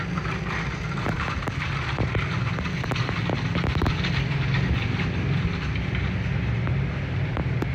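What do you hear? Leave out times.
Low rumble of wind on the microphone.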